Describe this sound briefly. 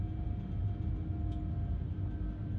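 Stadler FLIRT 3 electric multiple unit running along the line, heard from inside the driver's cab: a steady rumble under a faint drive whine that slowly shifts in pitch.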